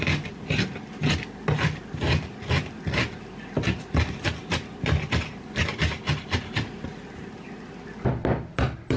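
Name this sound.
knife chopping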